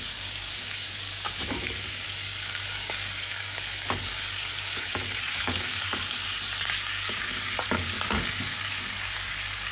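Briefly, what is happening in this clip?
Raw chicken pieces sizzling in hot oil in a non-stick frying pan with sautéed garlic and onion.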